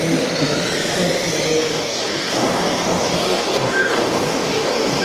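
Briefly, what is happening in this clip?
Several electric RC touring cars racing on carpet, their motors whining high and rising and falling in pitch as they speed up and slow for the corners. The hall echoes, and a few short beeps come from the lap timing system.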